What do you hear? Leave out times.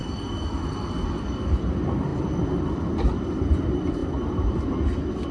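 Transtech Artic low-floor tram rolling slowly past at close range: a steady low rumble of wheels on rails with a faint high whine.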